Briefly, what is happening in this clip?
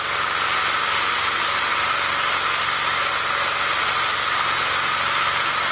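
Homemade mini belt sander driven by a 24 V DC 775 motor, running steadily with a whir and the hiss of the abrasive belt as the edge of an acrylic sheet is sanded.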